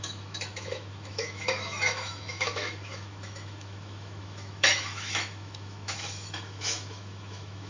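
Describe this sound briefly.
Steel plate cover and steel dish clinking and scraping against the rim of an aluminium pressure cooker as the cover is lifted off.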